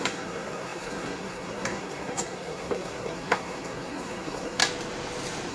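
Metal tongs clicking sharply against a steel frying pan and tray as fried buns are lifted out, about six clicks, the loudest two near the middle and about two-thirds through. Underneath runs a steady hiss with a faint hum.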